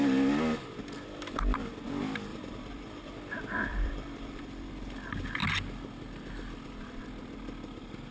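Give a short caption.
Dirt bike engine running at varying throttle along a tight woods trail, revving up and down.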